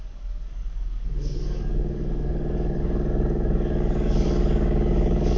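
A steady motor hum with an even stack of tones. It grows louder over the first two seconds, then holds steady.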